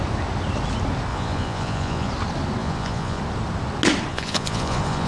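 Low outdoor background, then about four seconds in a single sharp smack followed by a few lighter clicks as a plastic traffic cone is swung and struck.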